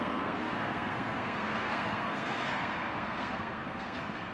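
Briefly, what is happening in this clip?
R160A-1 subway train running away down the tunnel, its steady rumble slowly fading as it goes.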